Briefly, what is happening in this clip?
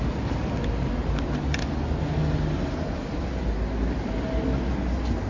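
Road traffic on a busy street.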